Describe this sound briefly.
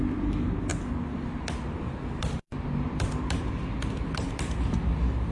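Keyboard typing: scattered, irregular key clicks over a low steady room hum.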